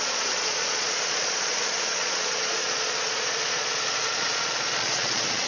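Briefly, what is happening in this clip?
Farm tractor's diesel engine running steadily under load while pulling a seven-body chisel plough through the ground at working depth.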